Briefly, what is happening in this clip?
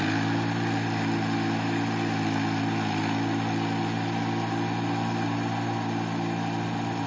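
VST Shakti mini tractor's diesel engine running steadily while pulling a rotavator through flooded paddy mud.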